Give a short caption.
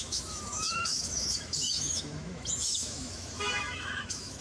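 Many high-pitched chirps and squeaks from animals in the tree canopy, some gliding up or down in pitch.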